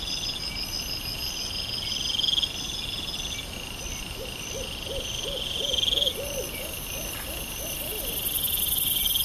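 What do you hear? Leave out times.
Night-time chorus of crickets and other singing insects.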